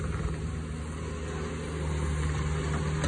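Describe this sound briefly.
Compact track loader's diesel engine running while pushing and piling snow.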